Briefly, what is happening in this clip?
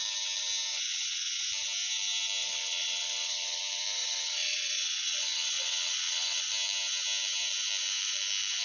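Cartridge tattoo machine running steadily as the needle lines an outline on skin.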